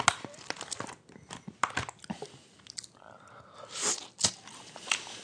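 A person chewing a mouthful of cheese-topped dimsum, with many irregular soft wet mouth clicks and smacks.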